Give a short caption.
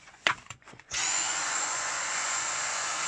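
A few clicks and knocks of handling.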